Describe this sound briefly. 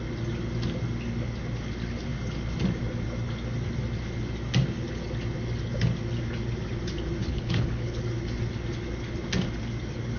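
Water running steadily from a hose at a fish-prep sink while cut gizzard shad pieces are rinsed by hand, over a steady low hum. Scattered soft knocks come as the pieces are dropped into a plastic basket.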